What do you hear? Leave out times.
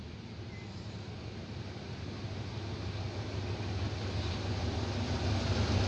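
GE diesel-electric locomotive hauling an express passenger train into the platform. Its engine runs with a steady low hum that grows louder throughout as the locomotive draws near and passes close by.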